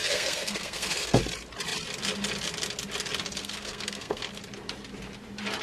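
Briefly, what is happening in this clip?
Black sunflower seeds poured from a foil aluminium tray into a plastic container.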